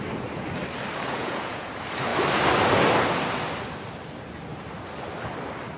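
Ocean surf breaking and washing up a sandy beach, a steady rush with one wave swelling louder about two and a half seconds in.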